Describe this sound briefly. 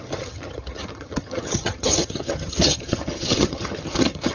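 Plastic wrapper of a Rice Krispies Treats bar being crinkled and torn open by hand, in several bursts with short pauses.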